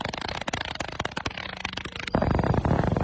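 A fireworks skyshot cake firing: a dense, rapid stream of pops and bangs that gets fuller and louder about two seconds in.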